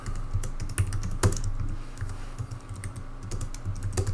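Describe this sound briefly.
Typing on a computer keyboard: irregular key clicks over a low steady hum.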